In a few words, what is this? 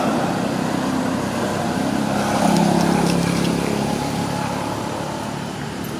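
road traffic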